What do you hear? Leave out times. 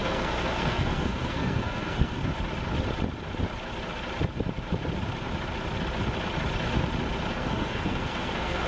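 Cummins 8.3-litre diesel engine of an International F2575 grain truck idling.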